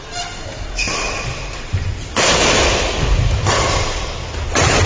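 Badminton racket strings striking a plastic shuttlecock in a doubles rally: about five hits spaced a second or so apart, the loudest about halfway through and again about a second before the end, each ringing on in the echo of a large hall.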